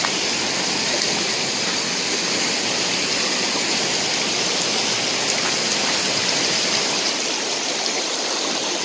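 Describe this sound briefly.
Shallow stream rushing over rocks, a steady even rush of flowing water.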